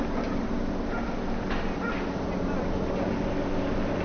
Szczęsne, Pole-tory - Village turned to suburb
Crickets, dog barking, some ordinary suburb noises from distance.